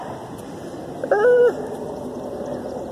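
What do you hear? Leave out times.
A man's strained vocal noises while bending copper pipe by hand.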